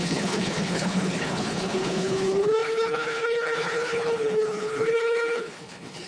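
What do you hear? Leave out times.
Steam locomotive: a steady hiss and rumble.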